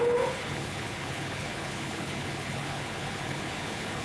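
Steady low hiss of room tone, with one brief pitched tone lasting about half a second at the very start.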